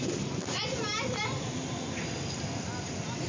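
A couple of knocks from the phone being handled, then a small child's high-pitched voice in a quick run of short squeals, about half a second in.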